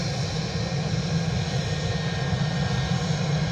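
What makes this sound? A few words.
propeller plane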